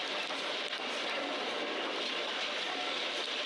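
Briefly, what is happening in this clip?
Passenger train hauled by LMS Black Five steam locomotive 45428, running along and heard from an open carriage window: a steady rush of wheels on rail and wind, with clickety-clack over the rail joints.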